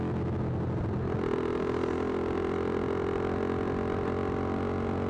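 Z200S sport bike with an aftermarket SC Project muffler on a 51 mm elbow, its exhaust running steadily while riding. The note changes about a second in, then holds steady.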